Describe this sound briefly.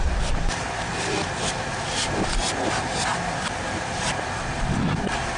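Large knife blades hacking and shaving the husks of green young coconuts against wooden chopping blocks: a run of sharp chops and knocks over background chatter.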